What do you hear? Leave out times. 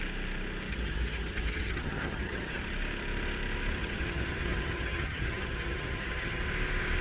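Go-kart engine under way, its pitch climbing steadily along each straight and dropping back for the corners.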